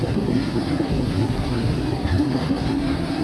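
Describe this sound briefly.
Shinano Railway 115 series electric multiple unit running, heard from inside the car: the steady drone of its DC traction motors and the rumble and clatter of the wheels on the rails. The motor tone climbs slowly as the train gathers speed.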